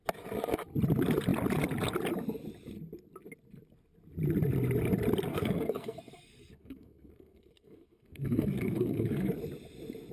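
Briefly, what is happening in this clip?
A diver's exhaled breath bubbling out underwater.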